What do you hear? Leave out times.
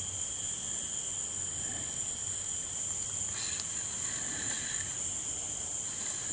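A steady insect chorus: an unbroken high-pitched drone with a fainter, lower-pitched band beneath it.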